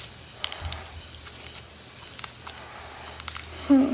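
Pink slime with clay mixed in being kneaded and squeezed by hand, giving faint sticky clicks and squishes. There is a brief vocal sound about four seconds in.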